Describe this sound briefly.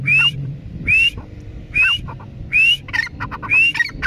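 Grey francolin (teetar) calling loudly: a run of about fifteen shrill, rising notes, coming a little faster as it goes.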